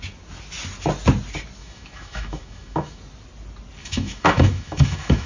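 Light knocks and bumps of a toddler's hands on wooden furniture: a couple about a second in, then a louder cluster of knocks around three and a half to four and a half seconds in.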